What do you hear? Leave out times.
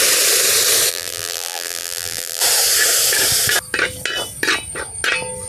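Vinegar poured into hot oil and spice masala in a metal uruli sizzles with a loud, steady hiss.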